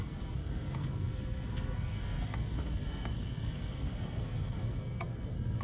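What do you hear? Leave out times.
Footsteps of someone walking along a dirt path.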